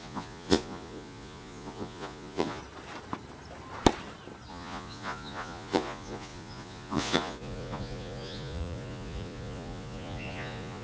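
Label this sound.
tennis racket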